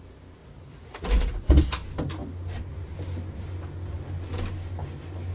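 A room door being unlatched and opened, with a cluster of knocks and clatters as a guitar case and bags are carried through it, loudest a little under two seconds in, then a few lighter knocks over a low steady hum.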